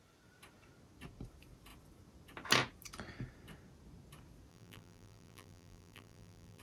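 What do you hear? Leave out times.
A clock ticking faintly and steadily.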